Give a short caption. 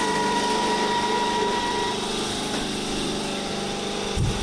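Hydraulic waste-paper baling press running: its electric motor and hydraulic pump give a steady hum, broken by a few sharp metal knocks.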